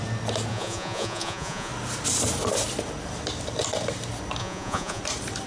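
Small clicks, taps and scrapes of a Marshall Willen II portable speaker's parts being handled during disassembly, coming irregularly, the sharpest about two and a half seconds in and another near the end.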